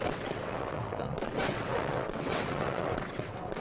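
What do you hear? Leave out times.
Aerial fireworks bursting: about a dozen sharp bangs and cracks at irregular intervals over a steady background noise.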